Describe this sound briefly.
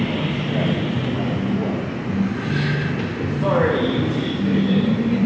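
Steady roar of a gas-fired glass furnace (glory hole) in a glassblowing studio, with people's voices in the background.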